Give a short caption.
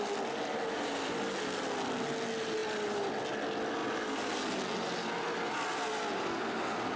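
NASCAR Late Model stock cars' V8 engines running hard on track, their pitch rising and falling as the cars go through the turns and down the straight.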